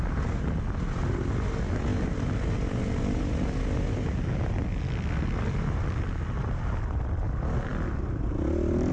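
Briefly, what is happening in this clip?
Dirt bike engine running as the bike is ridden, its pitch rising and falling with the throttle and gear changes, under heavy wind noise on the microphone.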